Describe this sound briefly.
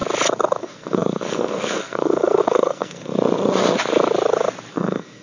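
Calico cat purring loudly in her sleep.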